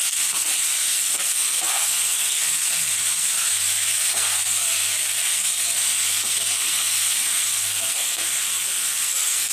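Beef pieces and onions sizzling steadily in a frying pan while a spatula stirs and scrapes through them in uneven strokes.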